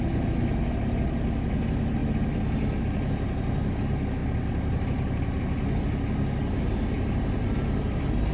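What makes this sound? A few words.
forklift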